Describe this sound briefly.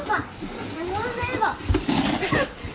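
Young children's voices squealing and babbling as they play.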